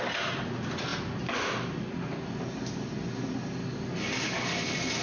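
A few sharp kitchen knocks and clatters of utensils and dishes, the loudest about a second in, then a kitchen tap turned on and running steadily from about three and a half seconds in.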